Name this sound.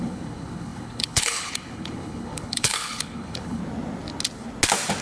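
BB pistol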